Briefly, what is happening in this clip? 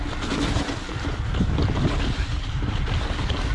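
Mountain bike running down a rough dirt trail: tyres on dirt and rock, the bike rattling with many small knocks, and wind rushing over the microphone.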